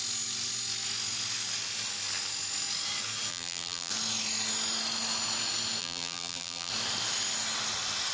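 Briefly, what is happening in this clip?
Align T-Rex 450 electric RC helicopter hovering: the steady high whine of its motor and gears over the hum of the rotor blades, the hum shifting in pitch now and then. There is a ticking that comes from a very slightly bent main shaft.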